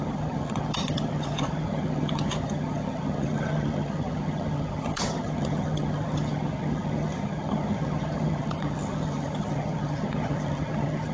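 Handling sounds of a plastic USB cable and a metal power bank: two sharp clicks, one about half a second in and one about four and a half seconds in, with fainter ticks as the USB-A plug is pushed into the power bank's port and the unit is turned over, over a steady low hum.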